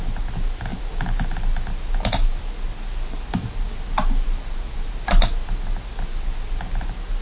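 Computer mouse clicking: a handful of sharp clicks spread a second or more apart, some in quick pairs like a button pressed and released.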